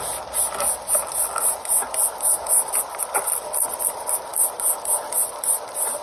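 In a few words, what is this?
insect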